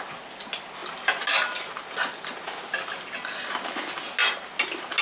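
Knives and forks scraping and clinking on ceramic dinner plates while cutting crispy breaded chicken schnitzel, with a few sharp clinks, the loudest near the middle and twice near the end.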